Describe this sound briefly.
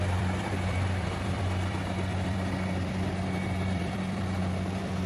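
Rice combine harvester running steadily under load as it cuts and threshes rice.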